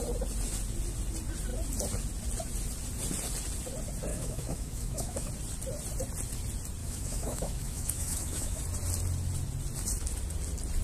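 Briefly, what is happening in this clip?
Flock of domestic geese calling softly while foraging: scattered short, low calls from several birds, over a steady high hiss.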